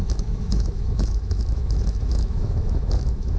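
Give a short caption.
Steady wind rumble on a GoPro microphone carried on a bicycle at race speed, with scattered sharp clicks over it.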